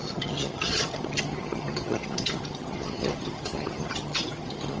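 Close-up mouth sounds of someone biting into and chewing sauce-coated fried chicken: irregular short crunches and wet clicks, the strongest about a second in and again past four seconds in.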